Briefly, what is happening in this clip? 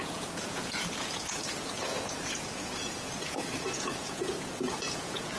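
Serving tongs and utensils clicking and scraping against plates and food while noodles and fried chicken are served, a scatter of light clicks and knocks.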